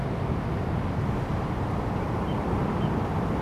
興海路, Xinghai Rd., Manzhou Township - wave
the waves dashed against the rocks, Sound of the waves, birds sound
Zoom H2n MS+XY
23 April 2018, ~09:00